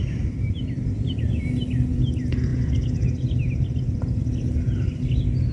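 Several birds chirping in short, quick notes, over a low rumble of wind on the microphone.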